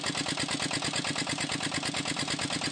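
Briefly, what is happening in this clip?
A 25 HP stationary diesel engine runs steadily with an even, rapid firing beat. It is belt-driving a Niagara 6-inch GTO-6 water pump.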